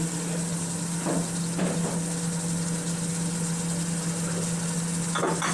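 Chicken with onion and garlic sizzling steadily in an aluminium wok, with a few short clatters near the end.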